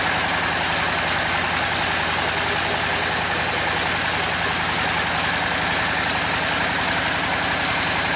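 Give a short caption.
Band sawmill running with its blade cutting lengthwise through a bayur log: steady machine noise with a hiss of the sawing, going on without a break.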